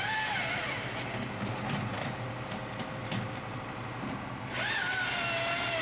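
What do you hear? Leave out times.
Engine of a firewood processing machine running, its pitch wandering up and down as the load changes.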